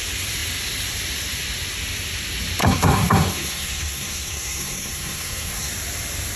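Three tennis balls dropped one after another into a hot frying pan, three quick thuds about three seconds in, over a steady sizzling hiss from the pan.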